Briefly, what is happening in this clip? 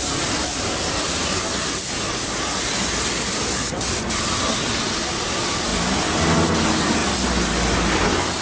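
Compressed-air paint spray gun hissing steadily as it lays the first coat of clear coat onto a plastic bumper.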